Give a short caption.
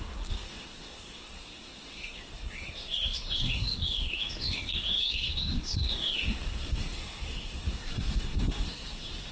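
Small songbirds at a feeder chirping in quick clusters of short, high notes, in several bouts. Irregular low rumbles and thuds run underneath.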